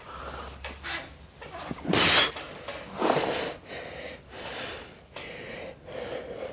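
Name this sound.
breathing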